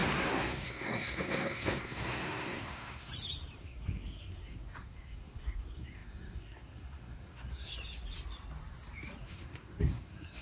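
Garden hose spraying water with a steady hiss that cuts off abruptly about three seconds in, then faint outdoor quiet with a few small knocks and one short thump near the end.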